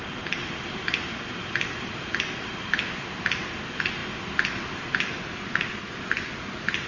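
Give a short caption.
Male lyrebird's display call during its courtship dance.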